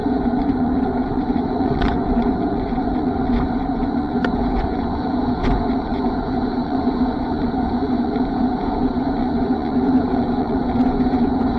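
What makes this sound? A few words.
vehicle motor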